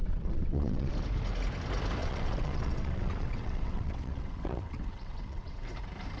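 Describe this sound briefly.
Car driving on a rough dirt track, heard from inside the cabin: a steady engine and tyre rumble.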